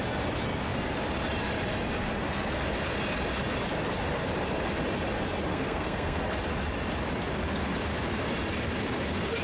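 Freight cars of a mixed freight train, covered hoppers and tank cars, rolling past: a loud, steady noise of steel wheels running on the rails.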